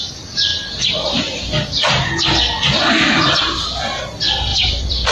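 Birds chirping: a dozen or so short, high, falling chirps scattered through, faint over a light background hiss.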